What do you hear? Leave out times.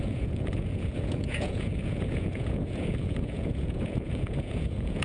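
Mountain bike rolling along a rough gravel track, heard from a chest-mounted camera: wind buffeting the microphone with a steady rumble, and the tyres crunching and knocking over loose stones with frequent short rattles.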